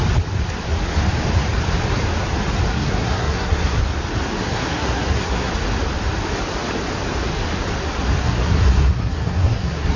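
Fast-flowing river water rushing steadily, with wind buffeting the microphone as a low rumble.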